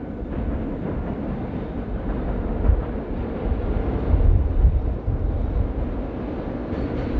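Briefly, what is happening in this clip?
Train of an EF66 electric locomotive hauling twelve unpowered Tobu 60000-series cars, rolling along the track across a bridge with a steady low rumble of wheels on rails, growing louder as it approaches.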